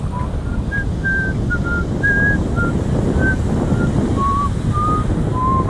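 A person whistling a tune in short, clear notes that drift lower in pitch toward the end. Steady wind rumble on the microphone runs underneath.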